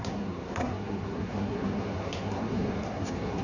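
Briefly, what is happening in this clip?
Kitchen prep handling sounds.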